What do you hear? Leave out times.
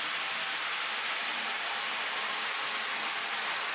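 Model steam locomotive and train cars running along the layout's track, giving a steady, even hiss-like running noise with no distinct chuffs or clicks.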